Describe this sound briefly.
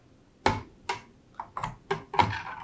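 RTX 3090 graphics cards being handled and pressed into place in a metal GPU drawer's PCIe slots: irregular clicks and knocks of card and metal bracket.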